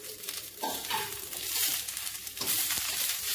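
Curry leaves frying in a steel kadai while they are stirred, giving a steady high hiss with fine crackling all through.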